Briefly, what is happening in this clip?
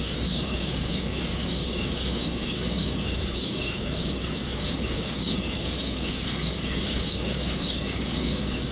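Steel kitchen-knife blade being sharpened on a wet whetstone.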